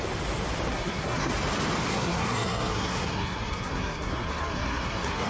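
Sea waves breaking and washing over a rocky shore, a steady surf wash with one wave surging up louder about two seconds in and then falling back.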